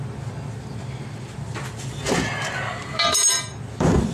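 Metal parts of a manual transmission being handled on a workbench: a knock about two seconds in, then a bright ringing clink of steel parts, the loudest sound, followed by a heavy thump near the end.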